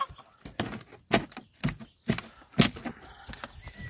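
Sharp knocks and cracks of rotten timber jetty planks, about five of them roughly half a second apart.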